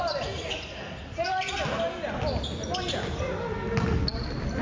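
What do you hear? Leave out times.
Basketball bouncing on a wooden gym floor during play, with players' voices calling out, echoing in a large gymnasium hall.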